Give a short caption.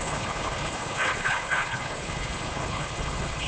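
Slow, congested road traffic with a steady low engine and road rumble.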